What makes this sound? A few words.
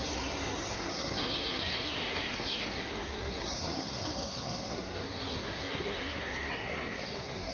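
birds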